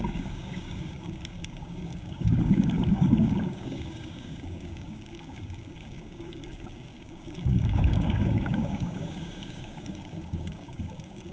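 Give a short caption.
Scuba diver's regulator exhaust.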